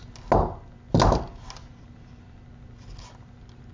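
Pliers crushing the yellow cap of a gel-filled wire splice connector down flat: two sharp cracks, under a second apart.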